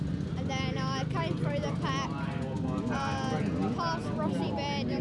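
Background voices over a steady, low drone of motocross bike engines running.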